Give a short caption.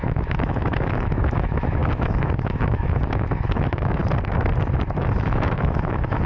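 Loud, steady wind noise buffeting the microphone of a camera on a road bike riding at speed, mixed with the rumble of the bike's tyres on rough, cracked asphalt.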